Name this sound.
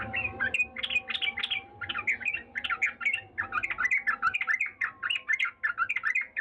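bulbul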